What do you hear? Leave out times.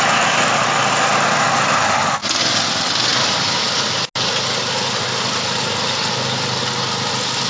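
Walk-behind rice reaper's small air-cooled engine running steadily under load as it cuts standing rice.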